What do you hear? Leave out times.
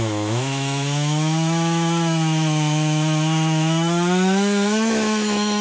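Husqvarna 560 XP, a 60 cc two-stroke chainsaw, running at full throttle while its 18-inch bar cuts through a large beech trunk.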